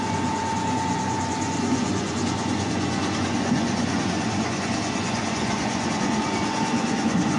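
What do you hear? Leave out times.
Electric machine running steadily, with a mechanical rattle and a thin whine that comes and goes.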